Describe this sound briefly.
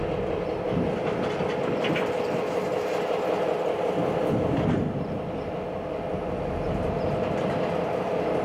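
Freight gondola cars of a slow-moving work train rolling past on the rails, a steady hum with clatter from the wheels and couplers.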